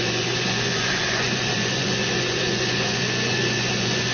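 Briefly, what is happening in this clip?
Woodworking power saw running steadily at an even pitch while small strips of wood are cut.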